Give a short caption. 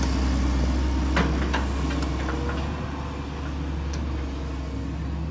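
Caterpillar 330CL track excavator's C9 diesel engine running steadily while the machine travels, with rapid clanking and clicking from its steel track chains.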